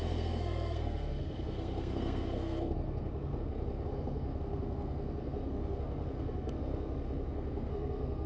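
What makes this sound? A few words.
truck engine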